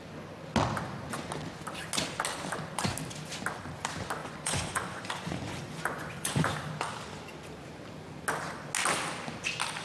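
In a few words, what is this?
table tennis ball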